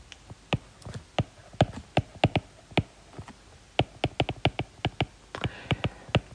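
Stylus tapping and clicking on a tablet's glass screen during handwriting: a string of short, irregular taps that come fastest a little past the middle.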